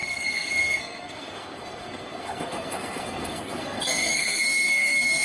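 ChS4 electric locomotive's high-pitched whistle sounded twice: a blast of about a second, then a longer one of about two seconds that sags slightly in pitch at its end. With the second blast, the rolling rumble of the arriving passenger train grows loud as the locomotive passes.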